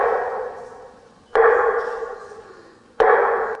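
A struck bell-like chime tolling three times, about a second and a half apart, each stroke ringing out and dying away, as during a minute of silence.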